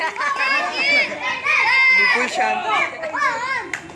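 Children's voices shouting and cheering over one another, high-pitched and overlapping, throughout a sparring bout.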